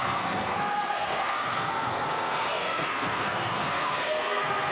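A basketball bouncing on a hardwood gym court during live play, with people's voices carrying in the big, echoing gym.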